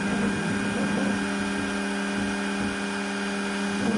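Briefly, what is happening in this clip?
X-Carve CNC router spindle running at speed with a steady hum while a V-bit engraves an aluminum dog tag through blue tape.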